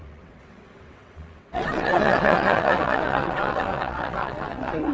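Loud burst of laughter breaking out about two seconds in and carrying on for several seconds before tailing off.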